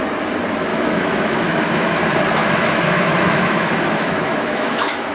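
Kitchen exhaust fan running over a gas stove, a steady whirring hiss with a faint hum. One short metal clink about four and a half seconds in.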